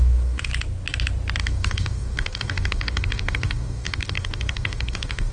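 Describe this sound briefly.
Typing on a Bakeneko60 60% keyboard built with lubed and filmed Gateron Yellow linear switches, an FR4 plate, a gummy O-ring mount, polyfill in the case and double-shot PBT OEM-profile keycaps: a steady run of clean, crisp keystrokes.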